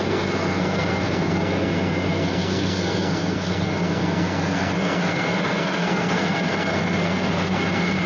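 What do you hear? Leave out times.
Dewulf RA3060 self-propelled potato harvester at work, its six-cylinder Deutz diesel engine running steadily under load, with a thin steady high whine over the engine.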